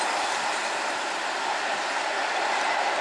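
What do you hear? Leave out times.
Electric locomotive and red passenger coaches passing close by through a station, the wheels running and clattering over the rails.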